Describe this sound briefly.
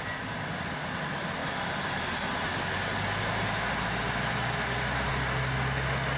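Airbus H135's twin turboshaft engines and main rotor running up on the ground.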